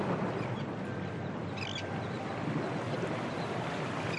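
Steady rushing beach ambience, with short high bird calls about two seconds in and again near the end.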